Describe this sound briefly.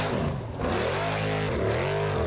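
Formula Offroad buggy's engine revved hard under load while clawing up a steep dirt hill.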